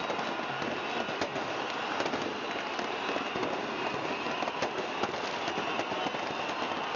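Fireworks and firecrackers banging and crackling without pause over the steady din of a huge crowd celebrating.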